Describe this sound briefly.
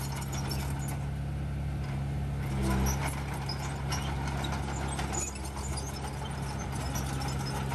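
Heavy diesel engines of earthmoving machines, bulldozer or dump truck, running steadily under work.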